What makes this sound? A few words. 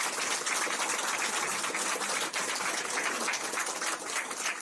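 applause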